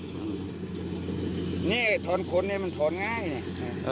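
A motor engine running with a steady low drone, with a man's voice talking over it in the second half.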